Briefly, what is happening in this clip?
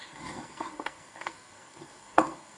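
Scattered clicks and light rattles of cables and a mains plug being handled on a workbench.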